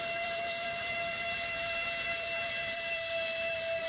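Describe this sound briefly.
Cog railway steam locomotive sounding its steam whistle in one long steady note, over a rhythmic pulsing hiss of steam venting as it works.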